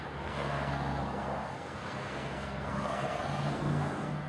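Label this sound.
locomotive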